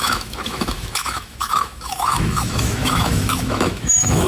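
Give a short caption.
Close-miked crunching of packed crushed ice as a person bites and chews it, a dense run of irregular crisp crunches and crackles.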